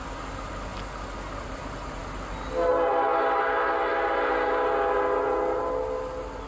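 Locomotive air horn on an approaching Norfolk Southern freight led by a GE Dash 8-40C, sounding one long chord of about three and a half seconds beginning a little past a third of the way in, over a low steady rumble.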